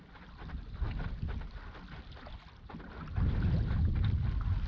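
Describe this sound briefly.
Water splashing and bubbling in the wake of a stand-up paddleboard as it moves over calm sea, with gusts of wind buffeting the microphone.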